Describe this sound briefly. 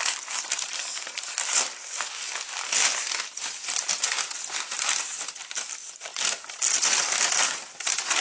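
A plastic Priority Mail mailer bag crinkling and rustling as it is pulled open and shaken out.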